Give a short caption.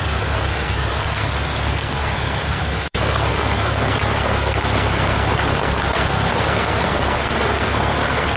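Steady rain falling, with a few sharp taps.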